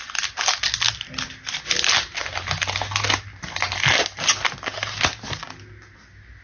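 Foil wrapper of a Pokémon trading-card booster pack crinkling and crackling as it is torn open and crumpled by hand. The crackling stops about five and a half seconds in.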